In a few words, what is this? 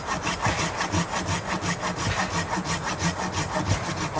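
hand saw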